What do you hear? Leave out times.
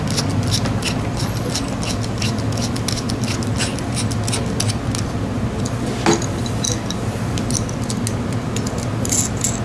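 Scattered light metal clicks and clatters of small aluminium robot-kit beams, brackets and screws being handled and screwed together with a small screwdriver.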